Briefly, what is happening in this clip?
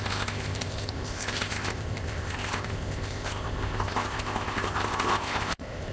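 Plastic bag of potting mix crinkling and rustling as it is tipped and shaken, with the loose mix pouring out onto the bed in a stream of small crackles.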